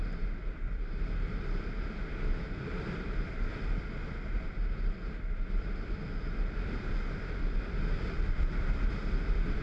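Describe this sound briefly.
Wind buffeting an action camera's microphone during a fast run down a groomed ski slope, a steady low rumbling rush, with the hiss of sliding over packed snow.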